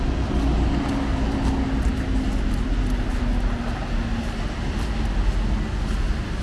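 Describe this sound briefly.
City street traffic: a steady rush of car engines and tyres.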